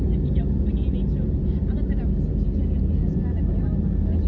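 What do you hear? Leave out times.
Cabin sound of an Airbus A321neo on its takeoff roll: loud, steady engine and runway rumble heard from a seat beside the wing.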